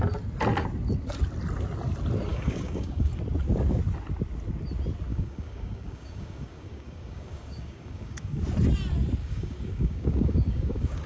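Wind rumbling on the microphone over water around a small fishing boat, with a few sharp clicks and knocks near the start and end and a brief pitched sound about eight and a half seconds in.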